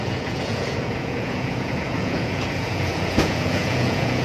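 Steady low rumbling background noise, with one sharp click about three seconds in.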